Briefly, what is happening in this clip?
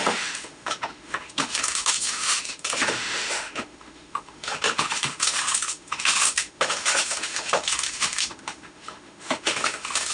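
Foil wrapper of a trading card pack crinkling and tearing as it is opened by hand, in short irregular crackles.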